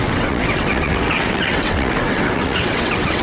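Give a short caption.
Fieldfare giving short, scattered harsh calls over a steady background hiss and low hum.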